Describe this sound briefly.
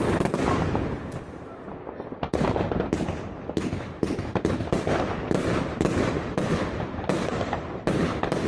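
Riakeo Peking Opera 1 compound fireworks battery firing a rapid, continuous barrage of launches and aerial bursts, with the bangs closely packed throughout.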